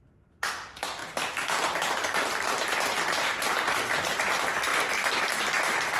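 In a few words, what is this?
applause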